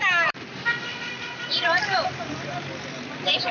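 Voices of a street protest crowd, then, after a cut, a vehicle horn sounding steadily for about a second over street traffic noise, with a voice calling out before the speech resumes near the end.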